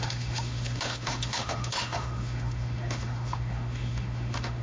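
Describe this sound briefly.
Irregular sharp metallic clicks and clanks from a dog pawing and nosing the pedal of a metal step-on dog water fountain, over a steady low hum.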